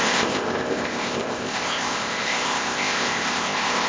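A river boat's engine running steadily under way, a constant drone, with wind rushing over the microphone.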